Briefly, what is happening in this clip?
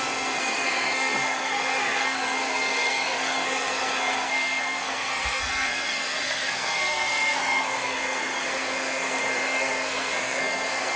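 Handheld electric air blower running steadily, a continuous rush of air with a steady whine, blowing wet acrylic paint across a canvas.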